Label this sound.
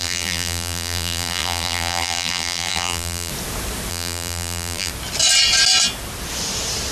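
pouring water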